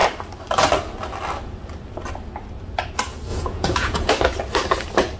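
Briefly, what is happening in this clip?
Glossy release paper on an adhesive diamond painting canvas being handled and smoothed back down by hand, rustling and crinkling in irregular short bursts.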